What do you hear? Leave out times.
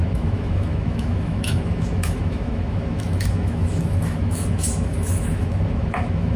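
Crab legs being eaten by hand: scattered sharp cracks and clicks of shell breaking, with sucking and chewing as the meat is pulled out, over a steady low hum.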